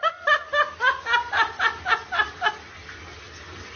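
High-pitched giggling: a quick run of short pitched bursts, about five a second, that stops a little under three seconds in and leaves only a faint even background.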